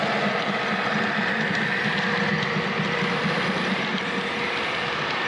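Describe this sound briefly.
Model freight train running past: the DCC sound decoder of its Class 66 diesel locomotive playing a steady engine note, mixed with the rolling noise of container wagons on the track.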